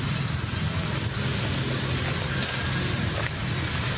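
A loud, steady low rumble of a running engine.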